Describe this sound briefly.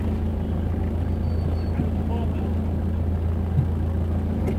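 Car engine running with a steady low hum in slow, stop-and-go street traffic.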